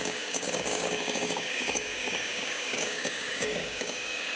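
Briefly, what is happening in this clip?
Electric hand mixer running steadily, its beaters creaming melted butter and sugar in a glass bowl.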